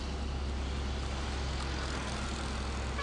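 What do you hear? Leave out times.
Road traffic with a heavy engine's low, steady rumble.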